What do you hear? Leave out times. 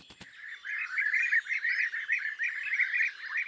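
Many European bee-eaters calling together at a nesting colony.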